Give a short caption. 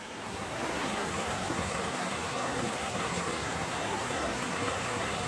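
Small mountain creek's running water, a steady rush.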